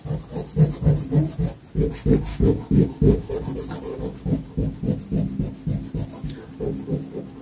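Rubber eraser rubbing back and forth on drawing paper in quick repeated strokes, lifting off pencil underdrawing from an ink sketch.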